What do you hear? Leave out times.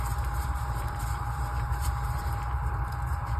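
Steady background hum and hiss with a faint constant high tone, and no distinct handling sounds.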